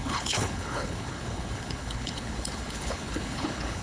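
Someone eating rice noodles: one sharp mouth noise about half a second in as a forkful goes into the mouth, then faint scattered chewing clicks.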